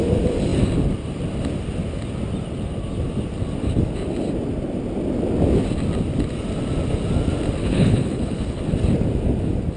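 Wind rushing over a paraglider pilot's helmet-camera microphone in flight: a steady, low rumbling buffeting of air.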